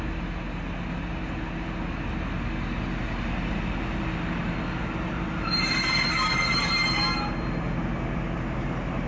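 Diesel-hydraulic locomotive V160 002 with its engine running steadily as it rolls in slowly. About five and a half seconds in, a loud, high metallic wheel squeal lasts about a second and a half.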